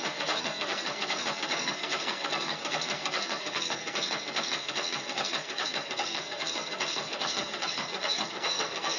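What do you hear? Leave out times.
Milling machine driving a radiused slitting saw through an aluminium bronze crosshead, cutting a slot: a steady, dense cutting noise with a steady high tone.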